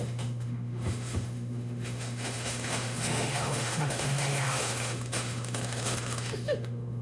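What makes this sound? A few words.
chip bag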